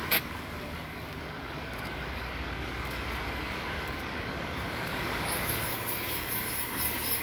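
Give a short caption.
Steady road traffic noise, cars and buses going by.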